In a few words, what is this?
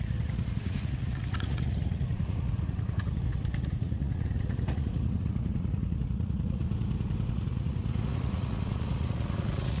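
ATV engine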